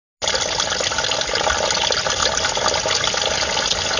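Water from a small spring trickling and dripping down a rock face into a shallow pool, a steady splashing trickle that starts about half a second in after a short silence.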